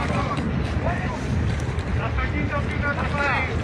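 Steady low rumble of wind on the microphone and a boat on the water, with people talking at intervals over it.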